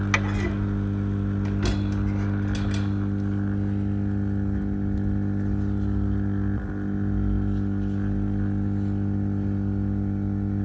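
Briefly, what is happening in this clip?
Hot-air rework station blowing steadily on a surface-mount EEPROM to melt its solder for removal: a steady hum and hiss of air.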